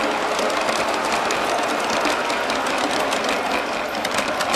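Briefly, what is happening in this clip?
G-scale model train running along garden track, heard from on top of one of its boxcars: a steady whirring hum from the locomotives' motors and the rolling wheels.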